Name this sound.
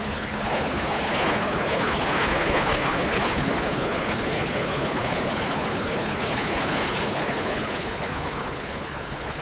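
sea waves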